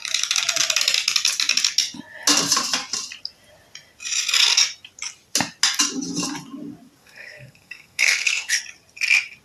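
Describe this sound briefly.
A metal blade scraping the wet surface of a black bar in irregular short strokes, with a few sharp clicks of metal, as the white gritty outer layer is scraped off.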